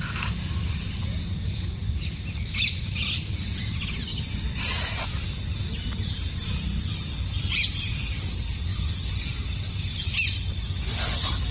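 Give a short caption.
Outdoor ambience dominated by a steady high-pitched insect drone, over a low rumble, with several short sharp chirps or clicks scattered through.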